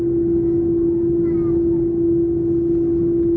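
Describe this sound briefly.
Cabin noise of an Airbus A330-300 on the ground before takeoff, its General Electric CF6-80E1 engines at idle: a loud, steady hum of one low pitch over a rumble.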